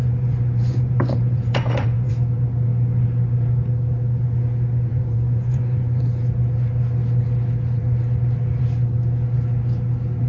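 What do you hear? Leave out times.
A steady low mechanical hum.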